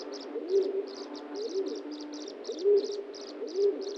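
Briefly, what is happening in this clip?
Birds calling.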